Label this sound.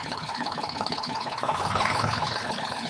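tractor engine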